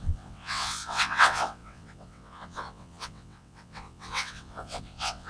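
A picture book being handled and its page turned: a dull bump, then paper rustling and scraping about a second in, with more rustles and small clicks near the end.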